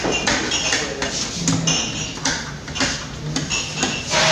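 Irregular clinks and knocks of plates and cutlery being handled on a table, some with a brief ringing after the strike.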